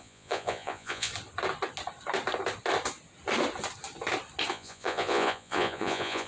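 Irregular plastic clicks and knocks as the hood of a rollabout hood dryer is handled and fitted onto the top of its stand.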